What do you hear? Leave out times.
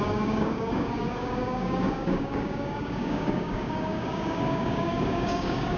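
Rusich 81-740/741 metro train heard from inside the car as it pulls away.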